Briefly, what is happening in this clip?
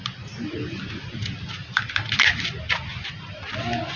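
A crab's shell being cracked and pulled apart by hand over a steel bowl.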